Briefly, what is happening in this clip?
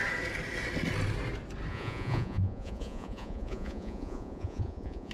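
Plywood cat house being handled and its roof lifted open.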